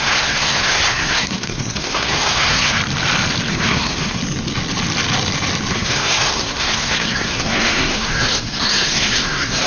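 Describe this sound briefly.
Dry bread crumbs rustling and crunching as potato patties are pressed and turned in them by hand, in irregular scratchy strokes.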